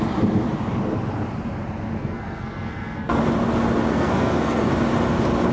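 Steady rush of wind and vehicle noise with no speech. A little past the middle it cuts abruptly to a louder rush carrying a steady low hum.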